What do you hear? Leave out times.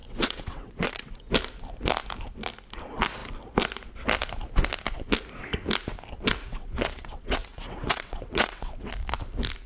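Raw basmati rice grains being chewed right at a clip-on microphone.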